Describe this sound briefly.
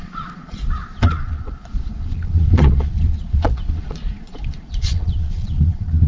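A bird cawing, with several sharp knocks and low rumbling.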